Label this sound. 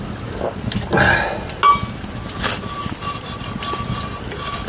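ladle and pot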